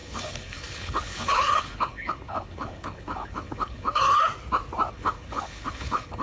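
Broody hen on her nest of eggs clucking in a string of short notes, with two longer drawn-out calls about one and three and a half seconds in.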